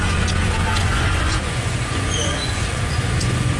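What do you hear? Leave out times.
Road traffic.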